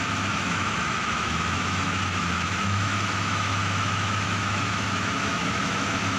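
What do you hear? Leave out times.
Engine of a heavy 35-tonne forklift running as the machine drives along carrying a steel coil, with a low drone that drops away and returns several times and a steady whine above it.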